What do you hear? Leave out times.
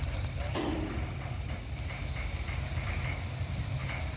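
Heavy truck running close by with a steady low rumble.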